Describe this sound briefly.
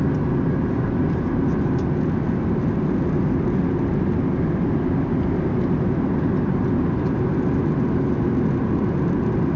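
Steady cabin noise inside a Boeing 737 MAX 8 in flight: a constant low rush of airflow and the drone of its CFM LEAP-1B turbofan engines, with a faint steady hum above it.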